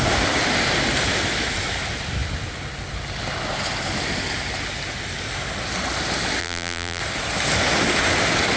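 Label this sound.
ocean waves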